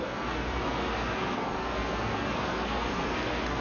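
Steady, loud rushing noise with a low rumble underneath and no speech.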